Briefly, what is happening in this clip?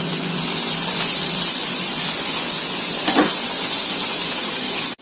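Chopped ingredients sizzling in hot oil in a non-stick wok while a spatula stirs and scrapes them in frequent short strokes.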